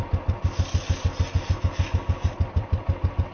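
Motorcycle engine idling in first gear, with a steady, even beat of about seven or eight pulses a second. About half a second in, an aerosol chain cleaner hisses for roughly two seconds as it is sprayed onto the chain.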